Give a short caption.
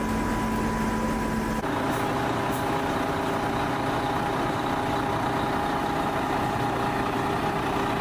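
Fire trucks idling.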